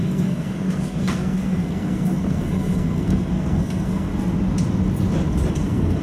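Inside a moving tram: the steady low hum of the tram running along its rails, with a few sharp clicks.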